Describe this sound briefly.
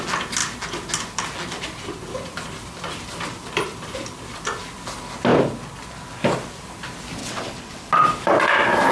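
Hand assembly of a hose inflation kit: metal fittings clicking and knocking as a twin-gauge regulator is fitted to an air cylinder on a wooden table.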